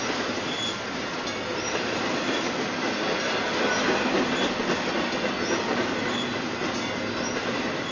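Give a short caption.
Long intermodal freight train of double-stack container cars and truck-trailer cars rolling steadily past: a continuous rumble of steel wheels on rail with clicking as the wheels run over the rails.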